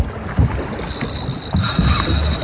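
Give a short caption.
Wind buffeting the microphone over water lapping against a small boat's hull.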